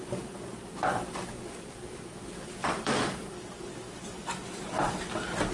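Plastic heatsink retention pegs being pressed into the motherboard around the CPU socket: a few sharp clicks, the loudest about three seconds in.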